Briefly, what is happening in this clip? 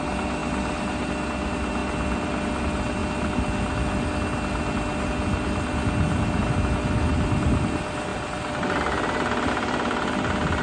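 JCB 85Z-2 midi excavator's diesel engine running steadily at idle, a constant low rumble with a steady hum.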